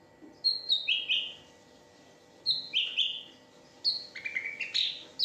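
Drongo singing: short phrases of clear whistled notes that step down in pitch, three phrases about one and a half seconds apart, then a busier, louder run of notes near the end.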